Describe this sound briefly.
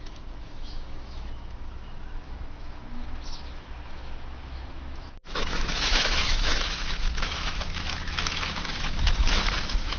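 Zucchini plants being harvested by hand: many short snaps and cracks of stems being broken and leaves rustling, with a few faint bird chirps.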